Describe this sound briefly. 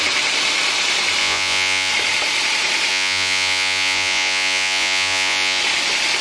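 Band sawmill running and sawing a log lengthwise into a board: a steady whirring hiss with a constant high whine, unbroken throughout.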